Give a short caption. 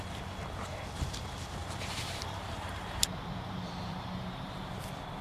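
An iron striking a golf ball off fairway turf.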